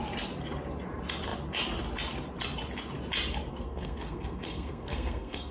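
Close-miked eating sounds of a person chewing sliced shoulder ham: irregular sharp wet mouth clicks and smacks, about a dozen, with quiet chewing between them.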